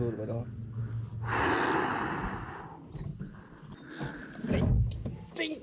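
A man's hard, breathy exhale with a few quiet murmured words around it, then a single sharp knock about four and a half seconds in.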